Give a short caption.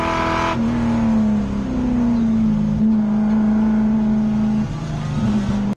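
Ford 5.0 L V8 in a BMW E36 race car, heard from inside the cabin at full throttle on track. It runs through custom equal-length headers that pair the inner and outer cylinders of each bank into two-into-one collectors.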